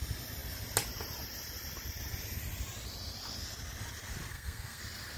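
Steady low outdoor background rumble with faint hiss, and a single sharp click about half a second in.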